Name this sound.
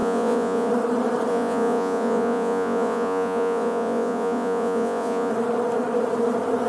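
hornets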